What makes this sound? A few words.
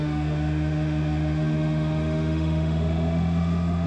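outboard motor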